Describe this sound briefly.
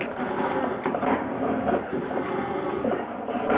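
Sewer inspection camera's push cable being pulled back through the line by hand.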